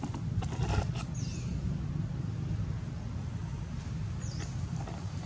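A monkey picking through dry leaf litter, with a short rustle and crackle of leaves about half a second in. Under it runs a steady low rumble, and a short high chirp comes three times, every two to three seconds.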